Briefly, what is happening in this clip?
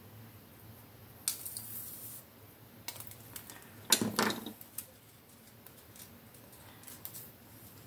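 Small pieces of die-cut paper card being handled and glued by hand: light rustling and small clicks.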